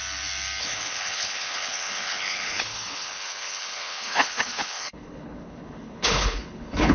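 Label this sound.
electric toothbrush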